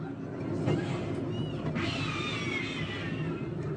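Ride train running along its track with a steady low rumble; about two seconds in, a high cry rises over it and falls slowly in pitch for over a second.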